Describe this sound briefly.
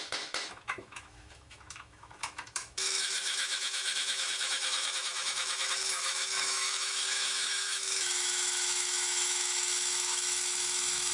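A wood lathe roughing a square lime-wood blank: a gouge chatters rapidly against the spinning corners over the motor's hum.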